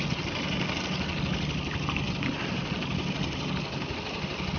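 A boat engine running steadily at low speed, a continuous hum over a constant hiss.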